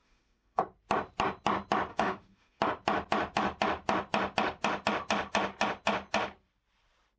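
Repeated quick taps on a brass rifle cartridge case seated on a steel priming tool, pressing a primer into the case head. There are about two dozen taps, in a short run and then a longer one after a brief pause, about four or five a second, with a light metallic ring.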